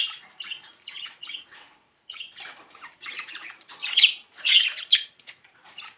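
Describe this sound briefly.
Budgerigar chattering and chirping in quick bursts.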